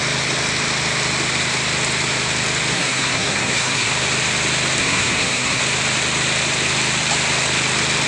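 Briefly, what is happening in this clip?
A boat's engine running steadily, with heavy rain falling on the water.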